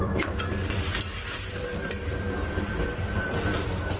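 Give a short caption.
A steel spoon and a metal spatula clinking and scraping on a hot iron tawa as ghee is spread and the paratha pressed down, with several sharp clinks. Ghee sizzles under the paratha.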